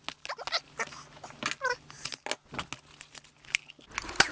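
Plastic surprise egg being twisted and pulled open by hand: a scatter of sharp plastic clicks and snaps, with a short squeak about one and a half seconds in and the rustle of the wrapped contents coming out.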